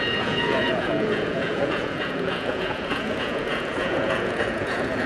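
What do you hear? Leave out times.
Steady, indistinct chatter of many people, with the running rumble and wheel clatter of an OO gauge model train: a steam locomotive hauling a long rake of freight wagons along the layout.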